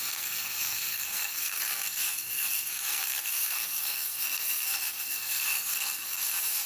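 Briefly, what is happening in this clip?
Electric welding arc running continuously, a steady high hiss full of fine rapid crackles.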